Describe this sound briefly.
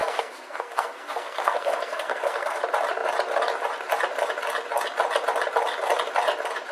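A metal utensil beating egg into a thick chocolate pudding batter in a glass bowl: rapid, continuous scraping and clicking against the glass.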